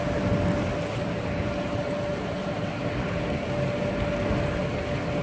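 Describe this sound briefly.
Steady low rumble and hiss of harbour background noise.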